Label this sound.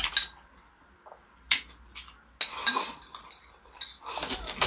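chopsticks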